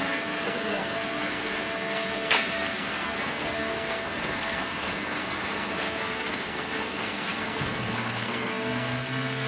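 Horizontal hydraulic paper baler running: a steady machine hum with several held tones, and a single sharp knock about two and a half seconds in. A lower hum joins near the end.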